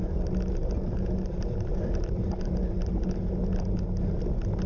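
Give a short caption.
Steady, loud rumble and rattle of a cyclocross bike being ridden over rough off-road ground.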